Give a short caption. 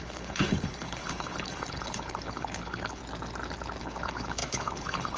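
Fish simmering in sauce in a pan, with a steady bubbling.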